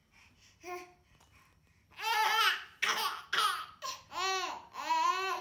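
A baby laughing hard in a run of about five high-pitched peals, starting about one and a half seconds in.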